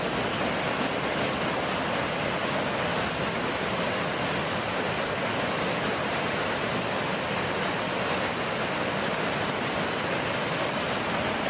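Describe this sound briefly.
Brown floodwater rushing over and cascading off a submerged concrete footbridge in a storm-swollen creek, a loud, steady rush of water.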